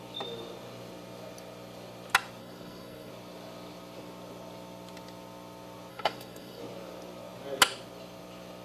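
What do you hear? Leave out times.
Steady electrical hum at a soldering bench, with four sharp, isolated clicks of small metal tools such as tweezers and a soldering iron touching the work or the bench, two of them close together in the later part.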